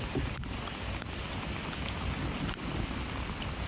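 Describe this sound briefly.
Steady rain falling on a pond's surface, an even hiss broken by a few scattered sharp ticks.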